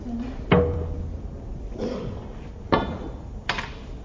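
Snooker balls knocking and clicking on the table: one loud knock with a brief ring about three-quarters of a second in, a softer knock, then two sharp clicks near the end, the last one doubled.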